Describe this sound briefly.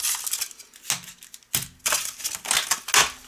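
A trading-card hobby box being opened and its foil-wrapped packs handled.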